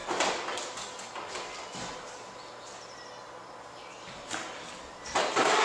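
Rustling and light knocks of someone handling bowls of noodles at a kitchen counter, with a louder rustling burst near the end.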